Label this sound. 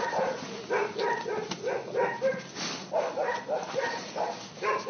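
dog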